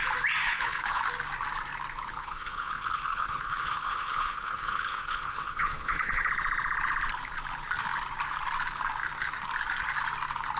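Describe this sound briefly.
Insects in tropical forest buzzing and trilling.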